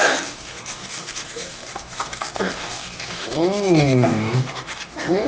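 Toothbrushes scrubbing teeth, loudest just after the start. A wordless voice, drawn out and rising then falling, comes about three and a half seconds in, and a shorter one comes near the end.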